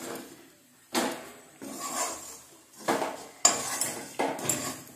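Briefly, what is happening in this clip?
Steel spoon scraping and knocking against the inside of a steel kadai as a thick, crumbly chicken leto mixture is stirred and pressed.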